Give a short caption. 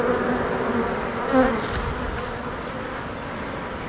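Swarm of honey bees buzzing in a steady, wavering hum as they crowd the entrance of the hive they have just been put into.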